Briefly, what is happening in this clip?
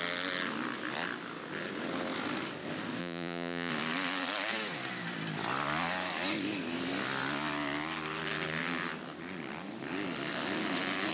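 Motocross bikes racing on a dirt track, their engines revving up and down again and again as the riders accelerate and shift gear.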